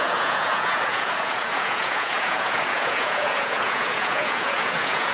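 Theatre audience applauding steadily, starting suddenly right after a comedy punchline.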